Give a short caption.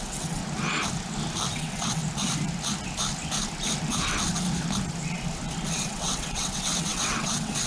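Pencil scratching faintly on a basswood block in many short strokes, over a faint steady low hum.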